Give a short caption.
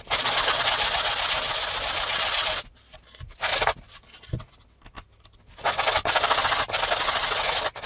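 Sanding block wrapped in 120-grit sandpaper rubbed by hand along the edge of a wooden cutting board, rounding it over.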